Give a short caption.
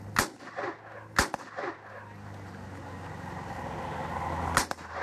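Three gunshots, each with a short echo off the surroundings.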